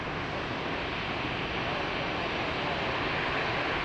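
Airbus A320-214's CFM56 jet engines in a steady, loud roar as the airliner lands, swelling slightly towards the end.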